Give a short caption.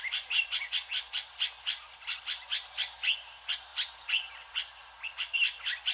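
A dense chorus of frogs calling in short, rapidly repeated notes.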